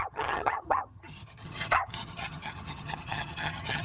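Small Shih Tzu-type dog barking in high, yappy barks: three quick barks in the first second, then one more about two seconds in.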